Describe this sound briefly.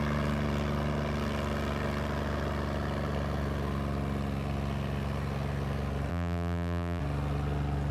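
Sonalika DI 35 tractor's diesel engine running hard and steady under heavy load as it pulls a disc harrow through soft ploughed soil, pouring black smoke.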